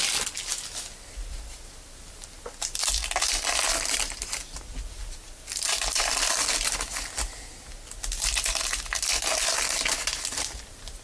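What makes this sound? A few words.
card pack wrapper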